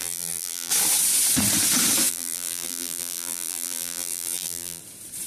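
Thin plastic shopping bag rustling and crinkling as hands rummage through it, dying down near the end.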